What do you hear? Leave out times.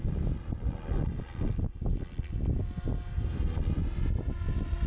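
Electric SAB Goblin 570 RC helicopter flying overhead, its rotor and motor whine rising and falling in pitch. Heavy wind buffeting on the microphone is louder than the helicopter.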